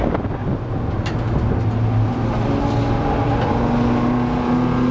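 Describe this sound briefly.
A race car's engine heard from inside the stripped, roll-caged cabin, accelerating through the gears: its pitch climbs slowly and drops back at each upshift. Wind and road noise run underneath, with a few sharp knocks.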